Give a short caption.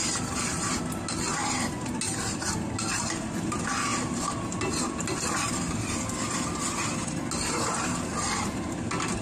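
Blended onion, garlic and candlenut spice paste frying in oil in a steel wok, sizzling as a metal spatula stirs it, with many sharp scrapes and clicks of the spatula against the pan. The paste's water has cooked off and the oil has just gone in: the frying stage of the paste.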